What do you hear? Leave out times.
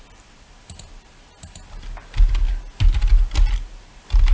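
Typing on a computer keyboard: a few faint clicks.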